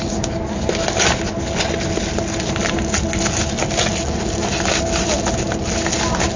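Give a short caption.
Padded paper mailer being torn open by hand.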